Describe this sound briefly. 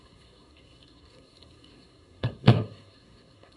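Water poured from a bowl onto chopped potatoes and sweet potatoes in a cooking pot, faint, with small clicks of the vegetable pieces.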